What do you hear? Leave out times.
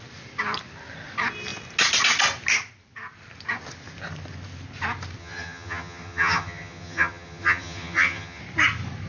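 Black francolin (teetar) calling.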